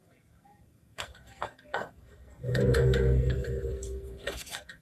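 Wet mouth clicks and lip smacks of a man eating roast pork, with a low steady hum lasting about two seconds in the middle.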